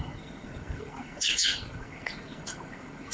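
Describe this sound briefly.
House sparrow chirping.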